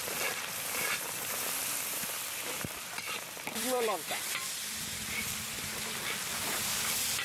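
Cumin-and-coriander spice paste sizzling as it fries in hot oil in a large wok, with a spatula scraping and stirring it around the pan.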